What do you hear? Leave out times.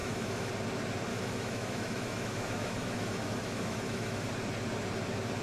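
Steady hiss and low hum of room noise.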